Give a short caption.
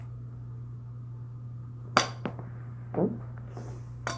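Home-made slime squished and kneaded by hand in a stainless steel mixing bowl: scattered short wet clicks and squelches.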